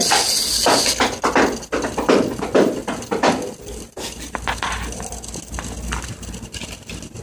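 Parallax standard hobby servo running under Arduino control, its small motor and plastic gear train whirring in a string of short bursts about half a second apart, fainter in the second half.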